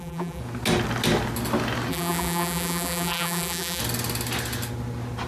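SRAM bar-end shifter clicking twice, about half a second apart, as it is shifted down through its index stops to slacken the gear cable.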